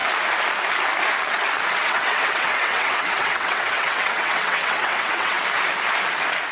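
An audience applauding steadily, fading out near the end.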